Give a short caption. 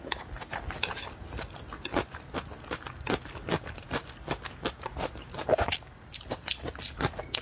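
Close-up eating sounds: noodles slurped into the mouth in several long sucking pulls, with wet chewing, lip smacks and many small mouth clicks between them.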